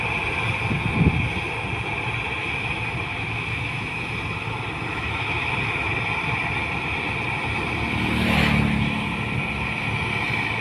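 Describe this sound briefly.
New Holland 1545 combine harvester running while harvesting rice.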